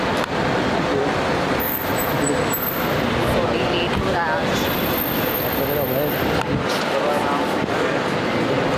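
Steady traffic noise with indistinct voices, with a few sharp clicks, one under half a second in and two more in the second half.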